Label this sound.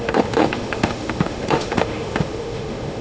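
clicks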